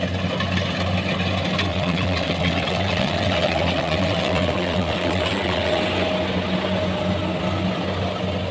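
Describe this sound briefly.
Kubota rice combine harvester running while it cuts: a steady diesel engine note under the noise of its machinery.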